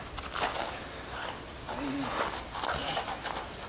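A pit bull-type dog's paws landing and scuffing on snow-covered ground as it leaps for a towel and tugs at it, with scattered soft knocks and a brief low voice sound about two seconds in.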